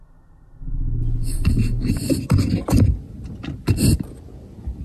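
Handling noise from the rifle and its scope-mounted camera: rubbing with a string of knocks and clicks, the loudest about three seconds in.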